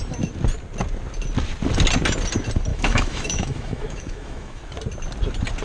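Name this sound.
footsteps and gear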